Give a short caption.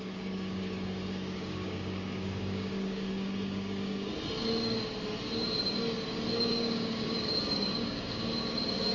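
Hino dump truck's diesel engine labouring up a muddy slope at low speed, a steady hum that grows louder as the truck approaches.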